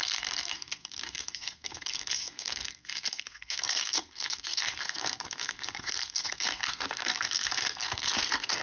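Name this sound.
card wrapper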